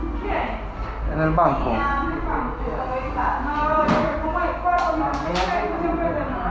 Descripción
Sonido tónico: Agua fluyendo, música de ambiente
Señal sonora: Utensilio dental, intervención odontólogo
Micrófono dinámico (Celular)
Altura 1 metro
Duración 3:11
Grabado por Luis Miguel Henao y Daniel Zuluaga